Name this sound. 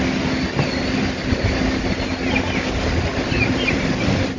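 mechanical hum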